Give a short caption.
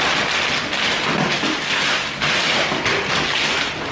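Plastic mailing bag rustling and crinkling in repeated bursts as a parcel is opened and a box is pulled out of it.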